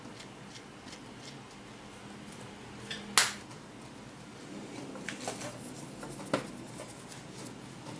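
A few light clicks and taps of kitchen utensils over a low steady hum, the sharpest about three and a half seconds in and another about six and a half seconds in.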